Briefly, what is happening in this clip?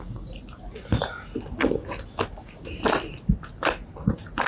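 Close-miked chewing of gummy candy: a steady stream of irregular wet, sticky mouth clicks and smacks as the soft gummies are bitten and worked between the teeth.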